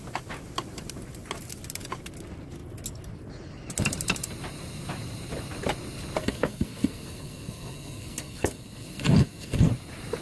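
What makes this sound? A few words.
frying pan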